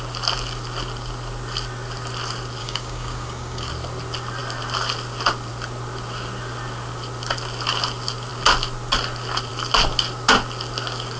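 Fluffy slime being kneaded and squeezed by hand on a wooden board: soft squishing, with a few sharp pops and clicks, most of them clustered about eight and a half to ten and a half seconds in. A steady low hum runs underneath.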